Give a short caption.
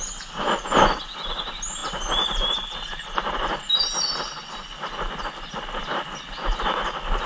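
Birds chirping in a few short calls over a steady outdoor background noise.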